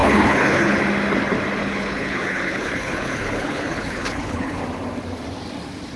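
A passing motor vehicle's engine hum and road noise, loudest at first and fading steadily away as it drives off, with one faint click about four seconds in.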